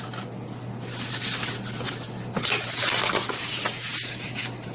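Pages of a Goodnight Moon picture book being turned by hand: soft paper rustling with a few short flicks about halfway through.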